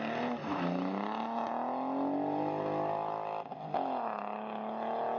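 BMW E30 rally car's engine under hard acceleration on gravel, its pitch climbing steadily as it pulls away from a slide. The revs drop briefly a little before three and a half seconds in, then rise again.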